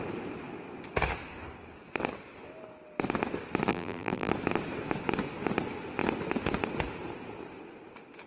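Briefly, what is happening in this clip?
Fireworks display.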